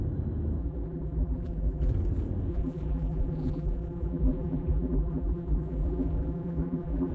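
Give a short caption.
A car driving along a road: a steady, low rumble of engine and tyre noise.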